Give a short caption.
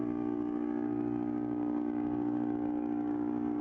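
Outdoor condensing unit of a 2010 Bryant Evolution two-stage heat pump, its Copeland scroll compressor running with a loud, steady hum of several tones during a defrost cycle.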